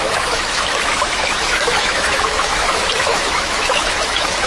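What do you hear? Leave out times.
Small stream of water running and trickling over stones, a steady babble with no change.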